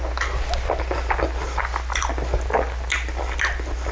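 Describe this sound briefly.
Close-miked eating sounds: a person chewing mouthfuls of spicy instant noodles and biting into a sausage, with many irregular wet clicks and smacks.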